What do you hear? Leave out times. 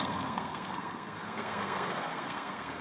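A vehicle passing on a road bridge.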